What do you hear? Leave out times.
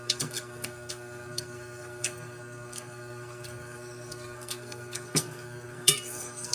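Eating at a table: scattered clicks and taps of shrimp and mussel shells and a spoon against plates as the seafood is peeled and eaten by hand, with a few brief louder noises, over a steady low hum.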